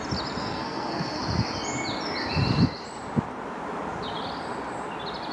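Songbirds singing fast trills and chirps over steady outdoor background noise, with irregular low gusty rumbles, the strongest a little before halfway.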